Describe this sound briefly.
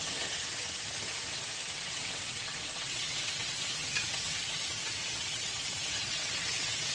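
Pigeon pieces rubbed with salt and turmeric sizzling steadily in hot oil in a frying pan. A metal spatula stirs and scrapes now and then.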